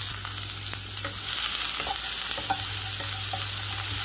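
Chopped onions and green chillies sizzling in hot oil in a nonstick kadhai, with a wooden spatula scraping as it stirs them. The sizzle is a steady hiss.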